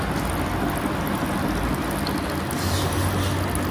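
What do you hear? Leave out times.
Water from a tabletop fountain's bamboo spout trickling and splashing onto a stone in its basin, over a steady low hum.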